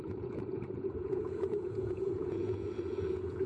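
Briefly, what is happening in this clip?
Underwater ambience picked up by a diving camera: a steady low hum over a rough rushing noise, with no clear breaks.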